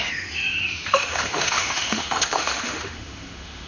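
Hooked trout splashing and thrashing at the water's surface as it is played on a fly rod, the splashes bunched about one to two and a half seconds in.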